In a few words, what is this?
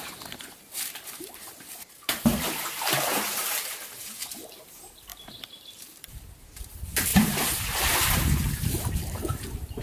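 splash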